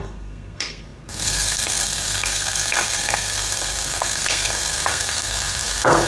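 Chopped shallots tipped into hot oil in a stainless steel saucepan: after two light knocks, the oil bursts into a sizzle about a second in and keeps sizzling steadily with small spits and crackles. A wooden spoon stirs the shallots near the end.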